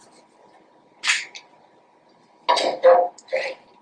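A few short scraping and tapping sounds of a kitchen utensil against a skillet: one brief scrape about a second in, then three quick ones close together near the end.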